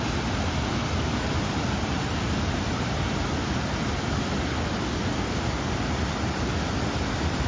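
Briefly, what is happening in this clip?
Muddy floodwater pouring over a weir into churning foam below: a loud, steady, unbroken rush of water.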